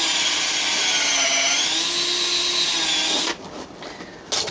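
Cordless drill running, boring a hole into a wooden board; the motor's whine dips in pitch under load in the middle and stops about three and a half seconds in. A short sharp click follows near the end.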